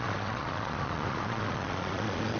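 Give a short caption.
Car driving, heard from inside the cabin.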